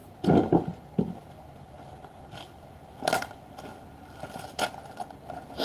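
Three sharp knocks of kindling being chopped with a hatchet on a wooden block, within the first second and a half. After that come a few quieter scattered thumps and rustles.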